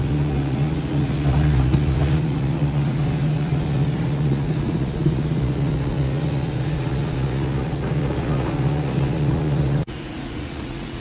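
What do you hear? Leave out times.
High-pressure lance of a self-service car wash spraying rinse water onto a car: a steady hiss of spray over the even hum of the pressure pump.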